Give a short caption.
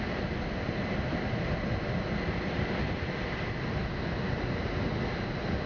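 Steady rush of airflow and rumble inside a Slingsby Capstan glider's cockpit while it is towed behind a tug aircraft, with a thin steady high tone running through it.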